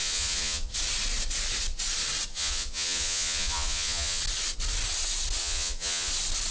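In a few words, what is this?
spray gun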